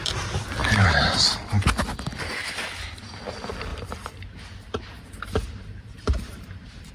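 Scattered light clicks and scrapes of stones and soil being handled while a quartz crystal is worked loose from a dirt-filled pocket by hand.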